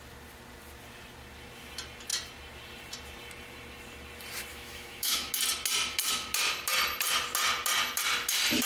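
Hammer striking metal clamped on a workbench: a quick, even run of blows, about four a second, starting about five seconds in. Before that there is only a low steady hum and a couple of light clicks.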